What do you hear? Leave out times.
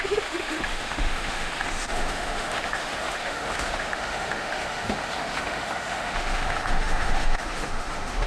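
Food deep-frying in hot oil in a stainless steel pot: a steady, dense sizzle full of small crackling pops.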